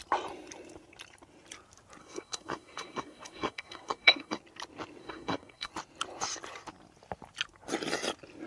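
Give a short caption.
A person chewing food close to the microphone, with many short clicks from chopsticks and spoon against bowls and a few louder bursts of noise.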